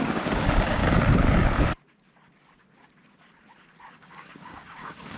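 Steady rushing noise of a moving dog sled, wind and runners on snow, for about two seconds, cutting off suddenly. Then a dog sled team drawing closer across the snow, growing steadily louder, with faint dog whines and yips.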